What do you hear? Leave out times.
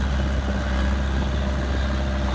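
Komatsu D20A small crawler bulldozer's diesel engine running at a steady pace while its blade pushes soil.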